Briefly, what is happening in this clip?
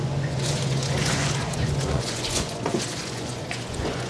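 Restaurant kitchen background noise.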